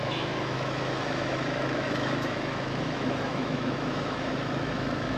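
Motorbike running steadily while being ridden along a road, a steady low engine hum under a rushing wind and road noise.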